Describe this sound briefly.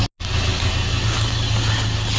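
A vehicle engine idling steadily with a low hum.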